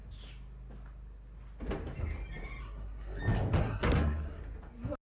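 A door being opened and banged shut, with a knock about one and a half seconds in and louder bangs near the end, over a steady low hum. The sound cuts off suddenly.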